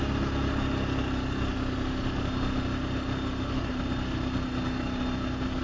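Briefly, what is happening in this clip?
ATV engine running at low trail speed.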